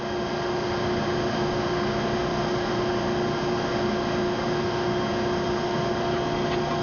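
Drill press motor running with a steady hum and one steady tone while its 1/8-inch bit bores into a small piece of 3/8-inch square bar stock, the bit oiled to keep it from overheating.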